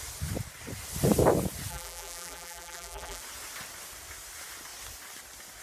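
Skis sliding over packed, chopped-up snow, a steady hiss, with a louder rush of snow or air lasting about half a second near the start.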